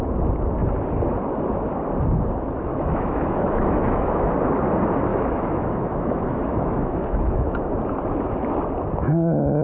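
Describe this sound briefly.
Surf washing over a rocky reef in the shallows: a steady rush of moving water.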